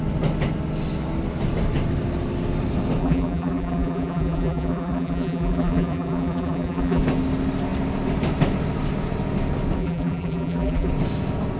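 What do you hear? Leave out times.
Diesel passenger train running, heard from inside the carriage: a steady low engine and running hum with frequent small high squeaks.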